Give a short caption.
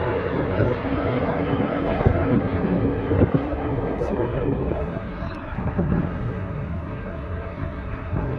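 Boeing 737 jet engines heard during landing and the roll-out along the runway.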